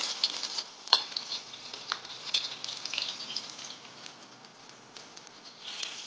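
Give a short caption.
Diced pork fat frying in its own rendered lard in a wok: a dense, steady sizzle with scattered sharp crackles and a few knocks of a spatula.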